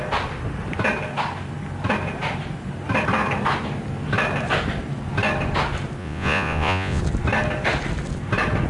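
Pile hammer driving steel piles: sharp metallic clanging strikes about once a second, evenly paced, over a low rumble.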